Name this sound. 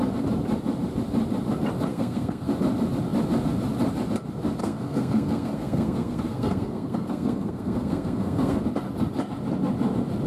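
steam train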